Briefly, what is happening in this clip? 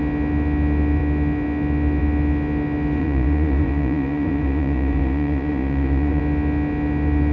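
Airbus A320's jet engines heard from inside the cabin during the climb after takeoff.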